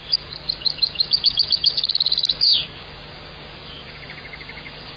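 European goldfinches calling: short, high chirps that quicken into a rapid twitter, ending in a downward-slurred note, then a brief faint trill a little lower about four seconds in.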